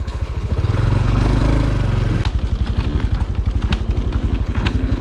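Motorcycle engine running at idle with an even low pulse. It revs up briefly about half a second in and settles back to idle near two seconds in, with a few light clicks or knocks over it.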